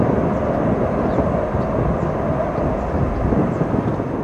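Boeing C-17A Globemaster III's four Pratt & Whitney F117 turbofans giving a steady jet noise as the airlifter climbs away.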